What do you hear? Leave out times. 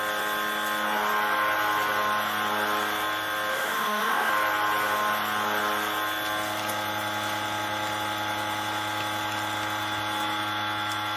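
Disc milling cutter on a CNC milling machine cutting a steel block.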